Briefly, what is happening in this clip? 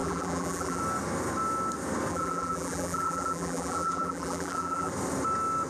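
John Deere 2154D tracked excavator running and crawling through a creek.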